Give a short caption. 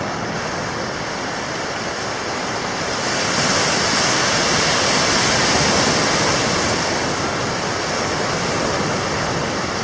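Ocean surf breaking on a beach.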